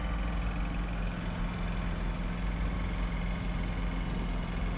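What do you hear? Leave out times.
Wheel loader's diesel engine running steadily while it works a vacuum lifter to lay concrete road plates.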